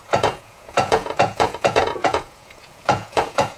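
Wooden spoon stirring sliced mushrooms in a stainless steel skillet, knocking and scraping against the pan in quick irregular strokes, about four a second, with a short pause near the middle.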